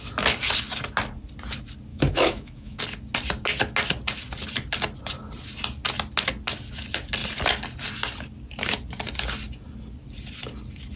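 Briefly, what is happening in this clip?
Tarot cards being shuffled and handled: an irregular run of soft flicks and slaps.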